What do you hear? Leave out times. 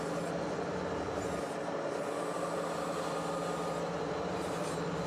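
A fishing boat's engine running steadily on board, a constant loud mechanical drone with a steady hum and a fast low pulsing.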